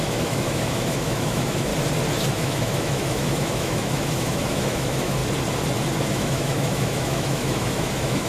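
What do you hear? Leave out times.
A steady low mechanical drone that runs on without change.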